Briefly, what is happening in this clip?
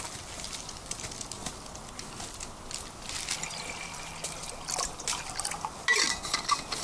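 Water poured from a stainless steel bottle into a metal cup.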